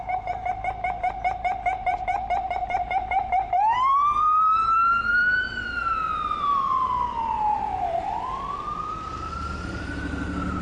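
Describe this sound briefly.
Emergency vehicle siren wailing in slow rising and falling sweeps.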